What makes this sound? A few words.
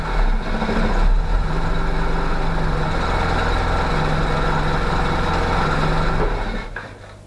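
car engine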